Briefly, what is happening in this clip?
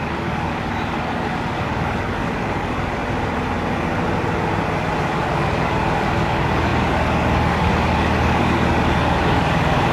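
SU42 diesel shunting locomotive's engine running steadily under load as it moves a rake of passenger coaches at low speed.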